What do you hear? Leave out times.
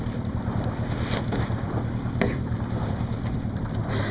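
Wind buffeting the microphone over open water, with a low steady hum underneath and a few short knocks.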